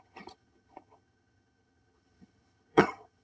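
A person coughing once, a single loud, short cough about two and a half seconds in, after a few faint small mouth or handling noises.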